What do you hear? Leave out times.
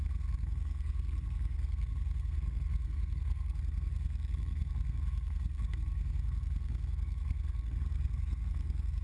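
ATV engine idling steadily while the machine stands still, a low even drone with no revving.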